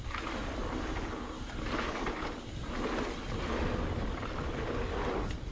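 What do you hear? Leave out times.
Wind buffeting the camera microphone over the rumble of tyres on a dirt trail while a mountain bike is ridden fast, a loud uneven rumble that swells and dips.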